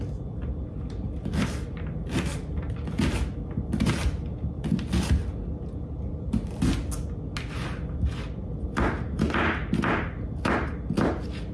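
Kitchen knife chopping an onion on a cutting board: irregular knife strikes against the board, a few scattered ones at first, then faster and louder in the last few seconds.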